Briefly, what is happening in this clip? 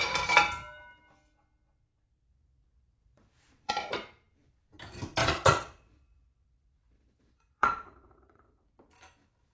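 Dishes being shuffled against each other: about eleven separate short bursts of clattering and clinking with silent gaps between.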